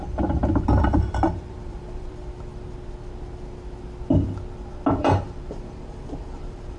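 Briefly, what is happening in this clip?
Clinks and knocks of metal as the cast-iron pulley cover of an old Atlas drill press is lifted off and handled: a scatter of separate impacts.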